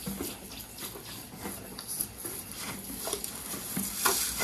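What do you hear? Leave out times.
Baby rhino chewing mouthfuls of dry teff hay bedding.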